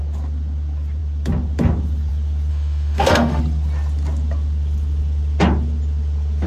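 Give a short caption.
Metal hand tools and parts of a rust-seized water pump clinking and knocking now and then, a dozen or so scattered sharp clinks as the pump is taken apart, over a steady low hum.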